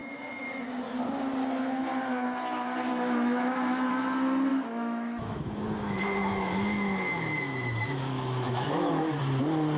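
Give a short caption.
Rally car engine revving hard, the pitch climbing through the gears and dropping off for braking and corners, with short high tyre squeals. The sound cuts off abruptly a few times, with two brief silences.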